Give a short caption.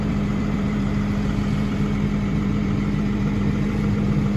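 New Holland T7.210 tractor's six-cylinder diesel engine idling steadily, heard from inside the cab.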